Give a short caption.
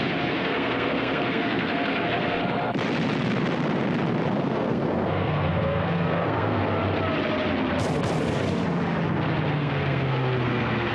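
Rapid, continuous shipboard anti-aircraft gunfire, shots overlapping into a dense barrage. An aircraft engine drones underneath.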